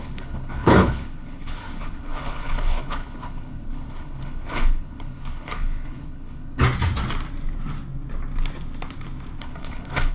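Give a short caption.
A cardboard shipping box being opened by hand and its foam packing pulled off a boxed card set.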